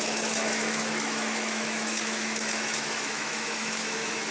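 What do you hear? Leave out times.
Kirby G4 upright vacuum cleaner running steadily on carpet, its motor holding one steady hum, with scattered crunchy crackles and clicks of debris being sucked up.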